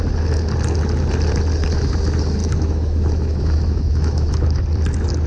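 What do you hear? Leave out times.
Steady road noise from a vehicle driving through heavy rain: a loud, constant low rumble with the hiss of tyres on the wet road and faint scattered ticks of raindrops.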